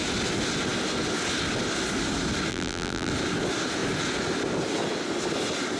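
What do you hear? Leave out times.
Jet engines of a Boeing 777 airliner running, a steady, loud roar as the plane rolls along the runway.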